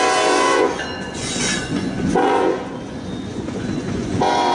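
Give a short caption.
A Norfolk Southern diesel locomotive's air horn sounds as a freight train approaches.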